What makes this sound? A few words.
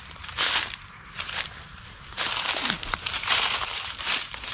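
footsteps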